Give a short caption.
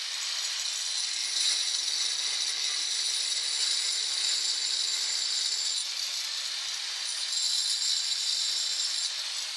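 Angle grinder with a 125 mm diamond blade cutting a notch into a granite slab: a steady high-pitched whine with a grinding hiss, swelling and easing as the blade bites into the stone.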